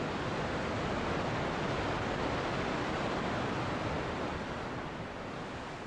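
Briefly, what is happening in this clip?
Ocean surf.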